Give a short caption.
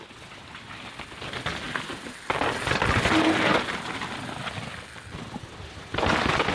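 Downhill mountain bikes passing close one after another on a wet, rooty dirt track: tyres tearing through mud and over roots, with rattling chain and clattering suspension, rising and falling as each rider goes by, about five passes.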